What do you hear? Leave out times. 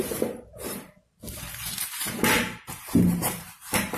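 Dry corn husk being torn into strips and rustled by hand: an irregular run of short, crisp rips and crinkles.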